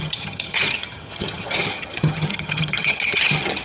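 Fingers peeling wet, softened PVA support strands off a 3D-printed plastic turbine fan, with irregular small crackles and rustles as the soft plastic pulls away.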